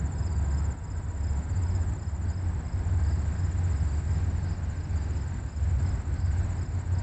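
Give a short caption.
Crickets chirping steadily in a high, even trill with a regular pulsing note.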